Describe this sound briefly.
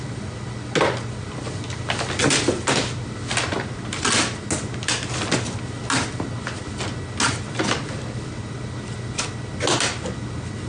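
Crumpled brown kraft paper crinkling and rustling in a cardboard box as a cat moves about in it, in short irregular bursts.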